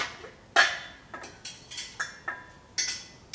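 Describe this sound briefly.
Metal cooking pot and its lid clinking and knocking as they are handled, about ten sharp metallic clinks with short ringing.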